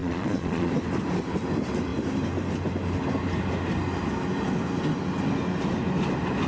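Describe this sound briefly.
Freight cars of a long manifest train rolling past close by: a steady, loud rumble and clatter of steel wheels on the rails.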